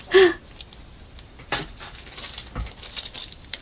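Plastic bag rustled and moved about, with scattered small clicks and taps of handling. A brief pitched squeak about half a second in.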